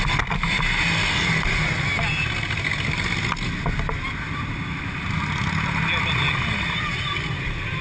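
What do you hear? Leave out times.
Motorcycle riding heard from a helmet camera: a steady rush of engine and road noise.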